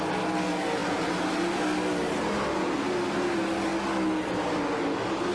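A field of 410 sprint cars racing on a dirt oval: several methanol-burning 410-cubic-inch V8s running loud at high revs together, their pitches rising and falling as the cars come off the turns and run down the straights.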